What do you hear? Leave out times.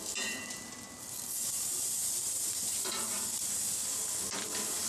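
Steak sizzling on a hot grill grate.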